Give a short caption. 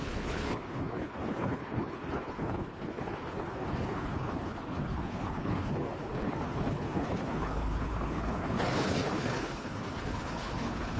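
Double-decker buses running along a town street with general road traffic, a steady low engine hum.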